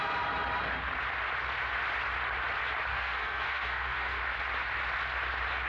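The end of an orchestral number, stopping about a second in, followed by steady applause from an audience.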